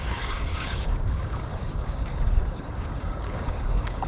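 River current rushing with a steady low rumble, and a brief hiss near the start.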